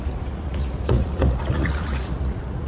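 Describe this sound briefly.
Kayak paddling: water trickling and splashing off the paddle blade.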